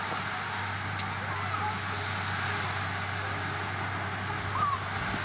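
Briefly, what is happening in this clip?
Bulldozer's diesel engine running steadily under work.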